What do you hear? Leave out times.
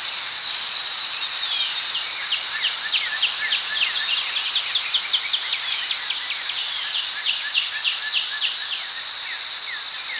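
Outdoor ambience: a steady high insect drone with many short, quick bird chirps and trills over it.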